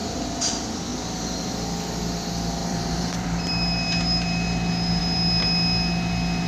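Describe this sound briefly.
Steady whir and hum of running laboratory equipment.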